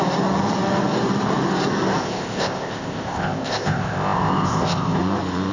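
Many dirt bike engines running and revving together on a crowded start line, the nearest engine holding a steady note and then rising in pitch near the end; the noise comes in abruptly.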